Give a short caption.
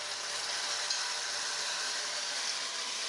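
Red sauce sizzling as it is poured into hot melted butter and chopped garlic in a wok.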